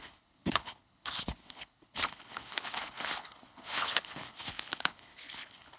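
Fabric bag and the items in its compartment being handled: irregular rustling and crinkling with scattered sharp clicks, broken by short quiet gaps.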